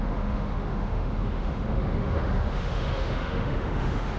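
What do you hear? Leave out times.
City street traffic heard from a moving bicycle: a steady road-noise hiss and rumble, with a few cars swelling past.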